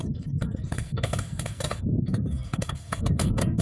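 Roman candles firing from two tubes strapped to a man's arms: a rapid, irregular string of pops as the stars are launched, over a steady low rumble.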